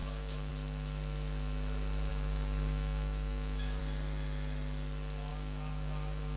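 Steady electrical mains hum in the microphone and sound system: a low buzz with a ladder of overtones. A soft hiss rises near the end.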